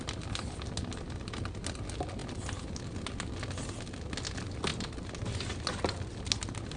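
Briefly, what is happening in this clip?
Burning firewood crackling, with irregular sharp pops and snaps scattered over a steady low background.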